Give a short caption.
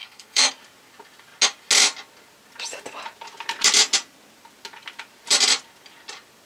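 Small hard candies poured from packets clattering into an empty stainless steel pot in several short, separate rattling bursts.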